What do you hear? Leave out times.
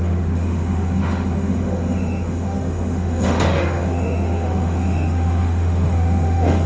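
A steady low engine drone.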